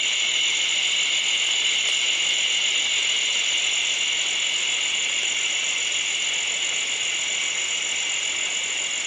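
Steady, high-pitched chorus of insects such as crickets, unbroken throughout.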